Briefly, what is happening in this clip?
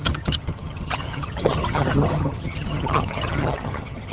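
Kayak moving on calm water: water lapping and splashing at the hull.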